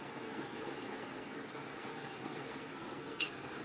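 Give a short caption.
Art tools and supplies handled on a tabletop: scattered light clicks and knocks.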